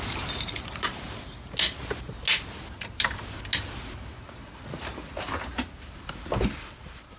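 Handling noise: a quick clatter of sharp clicks and clinks, then five single sharp clicks about half a second to a second apart, fading to faint rustling that stops about seven seconds in.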